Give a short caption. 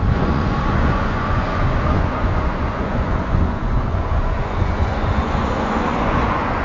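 City street traffic: cars and other motor vehicles passing with steady engine and tyre noise.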